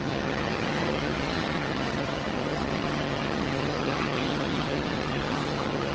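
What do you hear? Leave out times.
Boeing 787-9 jet engines running at taxi idle as the airliner taxis: a steady rush of noise with a low hum underneath.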